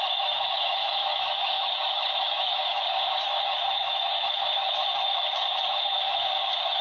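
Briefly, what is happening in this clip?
A simulated truck running sound played through the model's small sound-module loudspeaker, a steady thin, tinny noise with no bass. A few faint clicks of handling sit on top.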